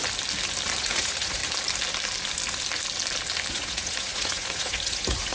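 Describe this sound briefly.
Carrots, potatoes and onion sautéing in oil with tomato paste in a nonstick frying pan: a steady sizzle with scattered small crackles and a few sharper pops.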